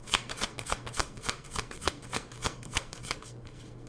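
Tarot deck being shuffled by hand: a fast, irregular run of sharp card snaps and riffles, several a second.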